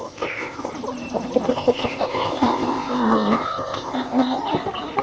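Hens clucking close by, a run of wavering calls that is busiest in the middle, with a few sharp taps of beaks pecking on the wooden table.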